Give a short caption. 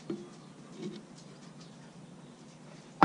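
Short scrapes and rubs of a wooden block handled against the sandpaper of a stopped disc sander and its table.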